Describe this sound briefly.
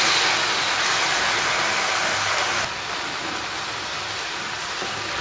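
Cooked rice stir-frying in a hot stainless-steel kadai with fried cauliflower and peas.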